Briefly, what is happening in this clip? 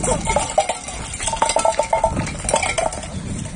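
Metal wheelbarrow rattling and clanking as it is pushed over a bumpy dirt track, an irregular run of clicks and knocks.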